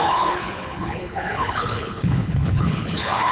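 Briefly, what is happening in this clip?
Volleyball rally sounds in a school gym: the ball being struck and hitting the hardwood floor at intervals, with voices calling out, all echoing in the large hall.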